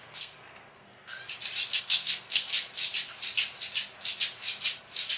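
A toddler's plastic hand rattle shaken fast, about five shakes a second, for around four seconds. The shaking starts about a second in and stops just before the end.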